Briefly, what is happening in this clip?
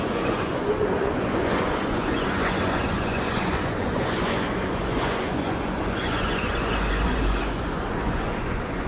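Small surf washing steadily onto a sandy beach, with a few short ticks late on.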